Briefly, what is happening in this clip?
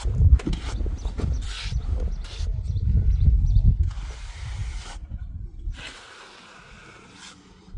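Steel trowel scraping and smoothing the surface of a freshly poured wet concrete slab, in repeated short strokes, with low rumble in bursts.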